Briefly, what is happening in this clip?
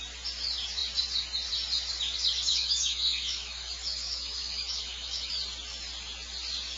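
Many small birds chirping and calling outside the barn owl nest box, a thin, busy chorus of short high chirps that swells and eases.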